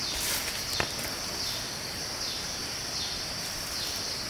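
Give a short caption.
Steady, high-pitched insect drone, with scattered sharp clicks and knocks over it.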